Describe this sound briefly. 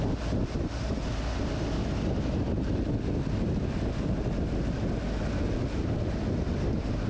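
Wind buffeting a helmet-mounted action camera on a moving BMW R 1250 GS motorcycle, with the bike's boxer-twin engine droning underneath.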